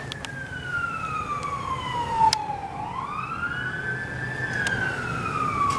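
An emergency-vehicle siren in a slow wail. Its pitch slides down, swings back up about two and a half seconds in and slides down again. A few faint clicks sound over it.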